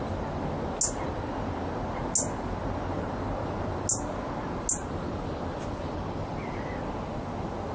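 European robin giving four sharp, high-pitched ticking calls in the first five seconds, irregularly spaced, over a faint steady background hiss.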